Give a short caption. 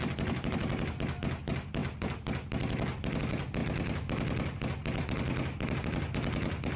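Heavy, sustained automatic gunfire in rapid, overlapping shots.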